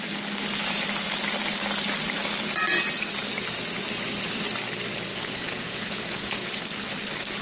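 Floured fish fillets frying in hot oil in a cast iron skillet: a steady sizzle with small crackles. About two and a half seconds in, metal tongs give one sharp, ringing clink.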